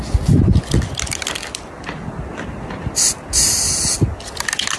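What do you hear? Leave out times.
Aerosol spray-paint can.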